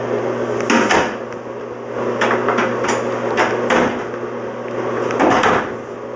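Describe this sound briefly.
A series of irregular knocks and clicks, some single and some in quick clusters.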